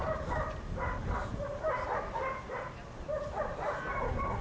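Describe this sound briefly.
A dog barking and yelping repeatedly in quick runs of short calls, over a gusty low rumble of wind on the microphone.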